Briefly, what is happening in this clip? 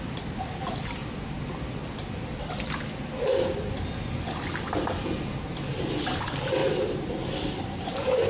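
Two-head peristaltic-pump perfume filling machine dispensing liquid into a glass bottle: a steady low hum with trickling liquid. Clinks and knocks come as the glass bottle is set down and picked up.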